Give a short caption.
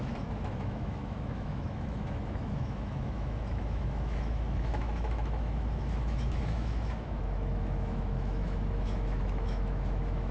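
Scania CN230UB single-decker bus heard from inside the saloon while under way: steady diesel engine drone and road rumble.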